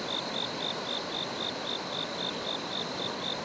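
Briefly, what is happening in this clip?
Insects calling in a continuous chorus.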